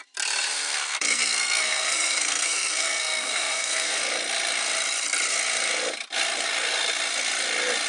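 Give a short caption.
Hollowing tool cutting the inside of a spinning alder form on a wood lathe.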